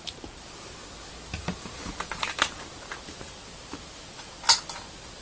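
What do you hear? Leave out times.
Hands handling a plastic bottle and a small metal model car: scattered clicks, taps and light knocks.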